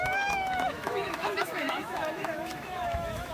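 Excited human voices: a long, high-pitched vocal sound held for about a second at the start, then several voices overlapping in wavering, emotional sounds rather than clear words.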